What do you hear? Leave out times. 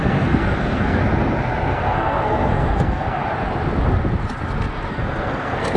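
Steady rumble of road traffic.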